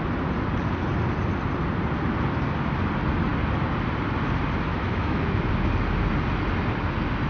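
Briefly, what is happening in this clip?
Steady outdoor background noise, an even hiss and hum with no clear pitch.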